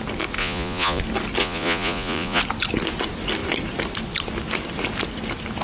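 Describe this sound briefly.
Close-miked biting and chewing of a canned pineapple ring: a string of irregular small mouth clicks and juicy bites.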